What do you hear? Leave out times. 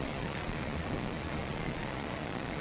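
Steady, even machine noise: a rushing hiss with a low hum underneath.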